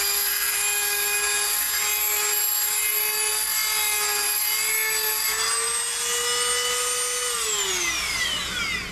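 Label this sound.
rotary tool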